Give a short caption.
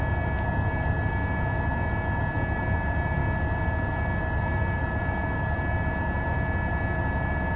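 Helicopter turbine engine and rotor noise, steady and unbroken: a continuous low rumble with a constant high whine over it.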